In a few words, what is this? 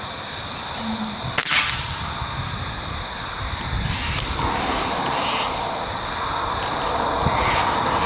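air rifle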